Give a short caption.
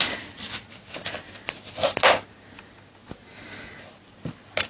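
Kitten playing with a small toy on a hard floor: irregular scratches, taps and rustles of claws, paws and fur against the floor and toy.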